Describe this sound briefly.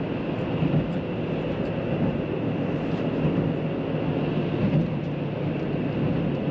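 Steady running noise inside the passenger cabin of a JR Central KiHa 85 series diesel limited express train moving along the line, a dense low rumble with a faint steady high whine over it and a few light ticks.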